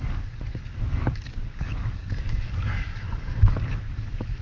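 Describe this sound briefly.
Paddle strokes and moving river water around an inflatable kayak, over a steady low wind rumble on the microphone.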